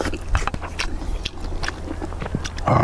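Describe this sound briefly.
A man eating noisily: many small crunching and wet chewing clicks as he bites and chews spicy napa cabbage kimchi with rice, with a few short louder slurps.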